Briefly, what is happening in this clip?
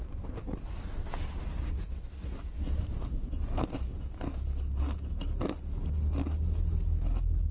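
Spoonfuls of shaved ice topped with milk powder being bitten and chewed: a dense, irregular run of crisp crunches over a low, steady rumble.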